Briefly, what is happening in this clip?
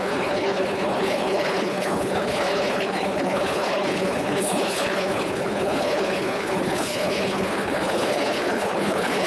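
Union Pacific freight locomotive air horn finishing a grade-crossing signal.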